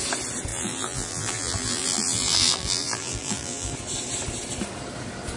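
Hose spraying water as a worker cleans a drained ornamental waterfall channel: a steady hiss that swells about one and a half to two and a half seconds in, with wind rumbling on the microphone underneath.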